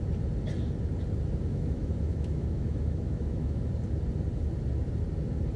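Steady low roar in the cabin of an Airbus A320-232 climbing after takeoff: its IAE V2500 turbofans at climb power and the rush of air over the fuselage.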